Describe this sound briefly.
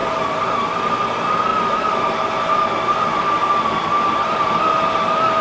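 Shark Rotator upright vacuum cleaner switching on.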